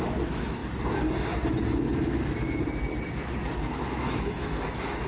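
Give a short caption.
Freight train of loaded centerbeam lumber flatcars rolling past.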